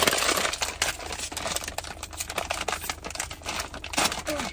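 A plastic bag of Flamin' Hot Cheetos being pulled open by hand, crinkling and crackling in a dense run of sharp crackles.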